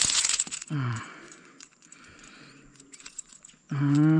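A short burst of rattling noise, then quiet with faint ticks, and near the end a man's drawn-out vocal sound that falls in pitch as it ends.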